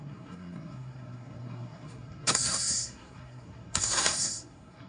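Workshop noise: a steady low hum, with two short, loud hissing bursts about a second and a half apart, each lasting about half a second.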